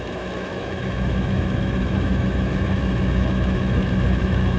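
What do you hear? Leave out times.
Antique farm tractor engine working hard under load while pulling a weight-transfer sled, a steady heavy engine note.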